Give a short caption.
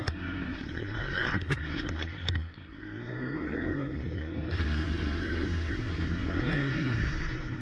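Motocross bike engine heard from on board, revving up and dropping back over and over through gear changes and corners.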